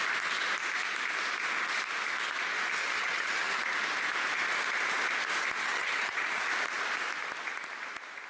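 Audience applauding steadily, a dense patter of many hands clapping, fading away near the end.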